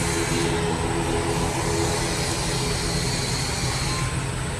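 Jet airliner's engines at take-off thrust as it climbs away after lift-off: a steady noise with a low drone.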